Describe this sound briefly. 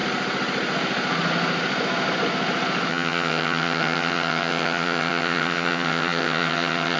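Milling machine spindle running while an end mill cuts a pocket into a metal plate: a steady whine with a lower hum that comes and goes.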